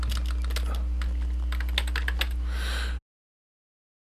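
Computer keyboard typing: a quick run of faint key clicks over a steady low electrical hum. A little after three seconds in the sound cuts out to dead silence.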